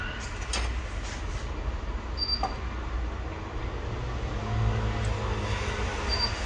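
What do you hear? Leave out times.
Light clicks and taps from fingers pressing on the opened Samsung Galaxy Note 10's internal parts, over a steady low hum.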